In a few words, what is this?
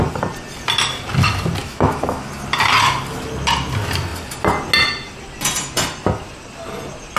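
dishes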